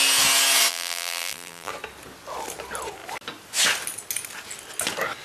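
A power saw running as it cuts through a turbo oil drain hose, cutting off abruptly about one and a half seconds in. Then quieter handling sounds follow, with short squeaks, clicks and a knock about four seconds in, as a fitting is worked onto the hose end held in a vise.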